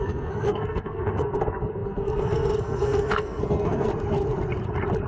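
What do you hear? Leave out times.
Underwater ambience from a camera on a scuba dive: a continuous low rumble.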